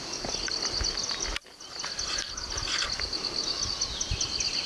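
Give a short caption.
Insects chirring in a high, fast-pulsing drone, with uneven low thumps of handling noise on the handheld camera's microphone.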